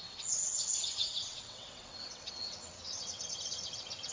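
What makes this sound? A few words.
bird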